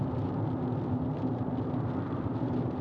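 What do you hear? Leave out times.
Car cabin noise while driving at speed: steady engine and tyre-on-road rumble with a constant low hum.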